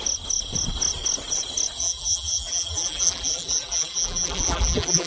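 Night insects, crickets, chirping in an even rhythm of about four high pulses a second over a continuous high trill. A low bump or rustle comes near the end.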